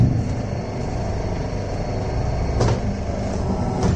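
Double-die paper plate making machine running with a steady hum, with a sharp clunk just after the start and another near three seconds in as the dies press and release.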